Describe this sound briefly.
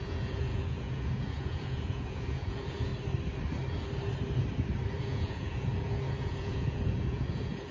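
Coal hopper cars of a long freight train rolling past: a steady rumble of steel wheels on the rails with a rapid clatter of clicks.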